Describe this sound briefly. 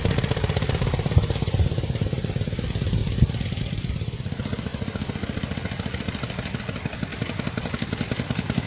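The 1903 Clement narrow V-twin motorcycle's clip-on engine runs under way as it is ridden, giving a rapid, continuous firing beat.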